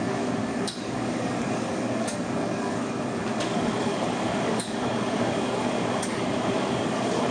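Café background: a steady machine whir with four sharp clinks of crockery and glass spread through it.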